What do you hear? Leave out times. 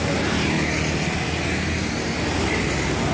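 Motor scooters riding past, their small engines running over steady street traffic noise.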